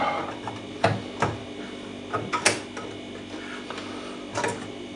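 Scattered light clicks and taps, about six of them, the loudest a little under three seconds in, from meter test probes and clip leads being handled against the amplifier's transistors, boards and chassis.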